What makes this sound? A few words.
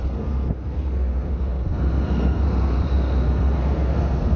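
cable car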